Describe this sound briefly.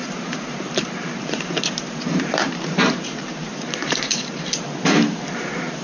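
Hands fitting a 7.4 V battery pack into an RC truck's plastic chassis and tucking its wire leads: scattered small clicks, taps and plastic handling noise.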